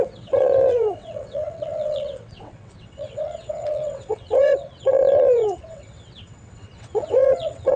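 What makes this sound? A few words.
dove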